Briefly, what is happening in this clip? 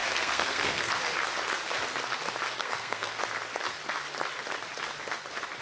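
Audience applauding.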